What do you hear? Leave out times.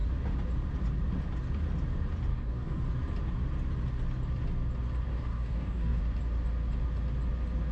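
Engine of a homemade all-terrain vehicle running steadily under heavy load at low speed, dragging about half a ton of rails along the ground in front-wheel drive.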